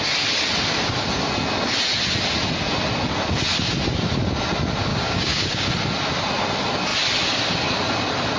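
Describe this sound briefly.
Steady industrial noise of an induction bar hardening and tempering line running, with a faint steady high tone.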